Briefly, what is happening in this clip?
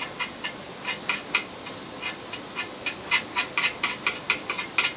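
Small applicator dabbing and working glue onto a masked composite pole section to build up its worn surface.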